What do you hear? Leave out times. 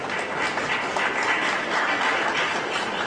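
Audience applauding.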